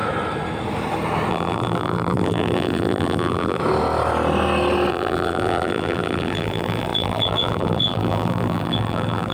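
A motor vehicle passing on the road: its engine grows louder over a few seconds and then fades away as it goes by.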